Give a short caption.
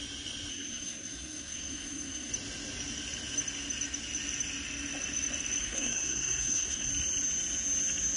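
Hand-pushed railroad turntable carrying a steam locomotive, its wheels squealing steadily on the rail as it turns.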